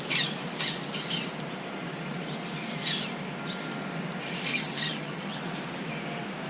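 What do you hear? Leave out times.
Outdoor ambience: short bird chirps now and then, about five in all, over a steady high insect drone and a faint hiss.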